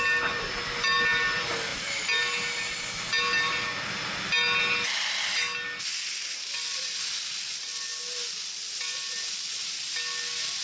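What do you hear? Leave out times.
Steam locomotive No. 30 of the Texas State Railroad letting off steam in a loud hiss.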